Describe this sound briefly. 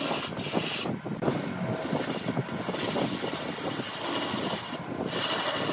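Wood being cut on a lathe: a turning tool rasping and scraping against the spinning blank, breaking off and starting again many times.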